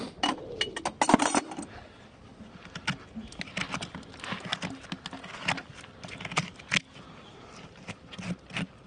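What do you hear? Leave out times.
Steel horseshoe being levered off a hoof with farrier's shoe pullers: repeated metal clicks and clinks.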